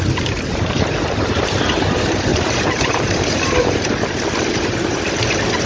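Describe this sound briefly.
Steady low rumble of wind and road noise from a moving vehicle, with wind buffeting the microphone.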